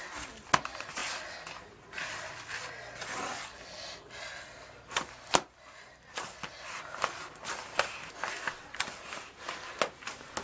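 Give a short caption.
Hands kneading a soft, unleavened flour, milk and water dough in a plastic bowl: an irregular stream of pressing, slapping and rustling, with sharp knocks of the bowl and a few louder knocks scattered through.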